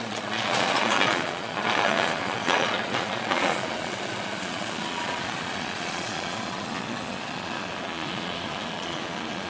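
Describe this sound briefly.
Kobelco excavator's diesel engine running steadily while its demolition grapple tears at a brick building.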